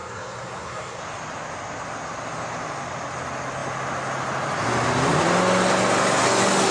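1967 Oldsmobile Toronado's 425 cubic-inch V8 and its tyres approaching on the road, growing steadily louder. The engine note rises about four and a half seconds in as the car accelerates, and it is loudest near the end.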